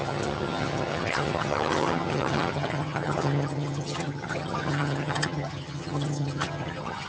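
A boat's motor humming steadily over rushing and splashing water from the wake; the hum stops about six and a half seconds in. A couple of sharp knocks stand out above it.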